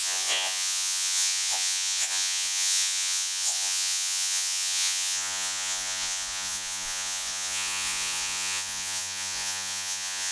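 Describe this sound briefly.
Onions and vegetables sizzling in a wok over a wood fire, stirred with a steel ladle that scrapes and clicks against the pan.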